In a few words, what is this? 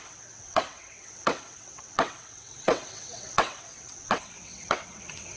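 strikes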